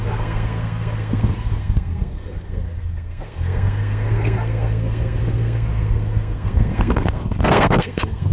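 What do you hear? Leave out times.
A van's engine running and revving in swells as it manoeuvres and backs into a driveway.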